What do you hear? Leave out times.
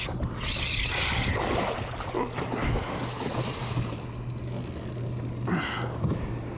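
Water splashing and churning as a hooked barracuda thrashes at the surface beside a kayak, in uneven rushes, with a steady low hum underneath.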